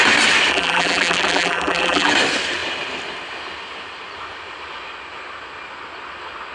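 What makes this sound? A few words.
passenger train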